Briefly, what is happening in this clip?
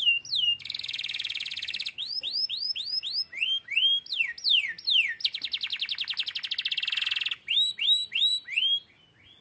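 Domestic canary singing: fast repeated runs of falling whistled notes and quick trills.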